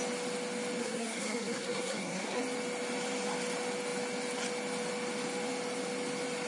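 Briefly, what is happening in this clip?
Steady electrical hum with a constant mid-pitched tone and a fainter higher one, unchanging throughout.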